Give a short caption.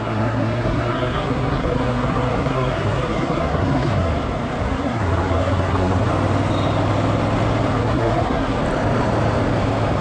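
Motorcycle engine running steadily under the rider, with the hiss of surrounding road traffic.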